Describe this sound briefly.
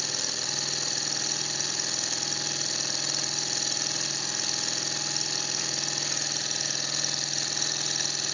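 Miniature hot-air Stirling engine, heated by an alcohol burner, running steadily with a constant mechanical hum.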